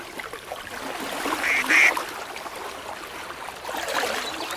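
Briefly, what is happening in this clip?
Ducks quacking in an artificial lake soundscape assembled from several field recordings: scattered calls.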